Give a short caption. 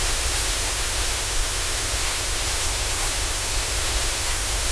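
Loud, steady static hiss over a low hum, masking everything else; no dog or movement sounds stand out.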